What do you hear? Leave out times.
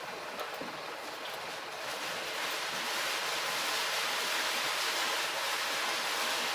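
Street traffic and vehicle noise.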